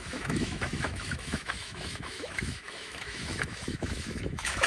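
Water sloshing and splashing as a wet cloth is scrubbed over a truck's mudguard and wheel, with a louder rush of splashing water about four and a half seconds in.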